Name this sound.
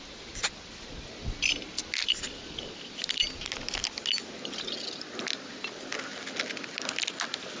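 metal cookware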